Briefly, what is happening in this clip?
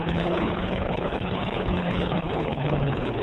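1989 Honda Civic hatchback with a swapped B18B1 1.8-litre four-cylinder and SuperTrapp exhaust, driven through an autocross course.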